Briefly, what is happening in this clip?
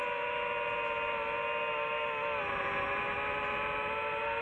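DJI FPV drone's motors and propellers humming steadily in flight.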